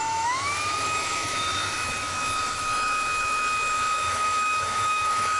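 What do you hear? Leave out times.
Fanttik V10 Apex cordless handheld vacuum switched on.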